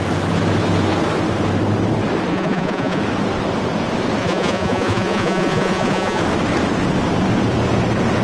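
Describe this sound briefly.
Rushing waves and boat spray with wind on the microphone, over a low steady hum of outboard motors on passing boats.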